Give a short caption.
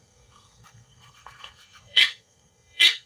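Homemade fish stunner's high-voltage output sparking against a terminal: two short crackles.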